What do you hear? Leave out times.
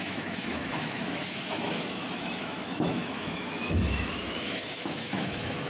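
Hand screwdriver driving screws into the sheet-metal back panel of a National semi-automatic washing machine, with a few short knocks against the metal.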